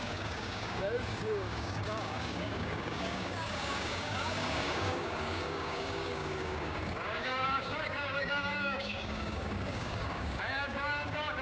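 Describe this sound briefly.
Demolition derby cars' engines running in the arena, a steady low rumble.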